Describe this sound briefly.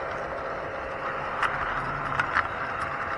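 O-scale model train rolling along the track, heard aboard a gondola car.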